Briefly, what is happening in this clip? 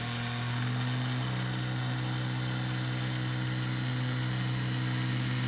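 Antique mechanical panda toy running.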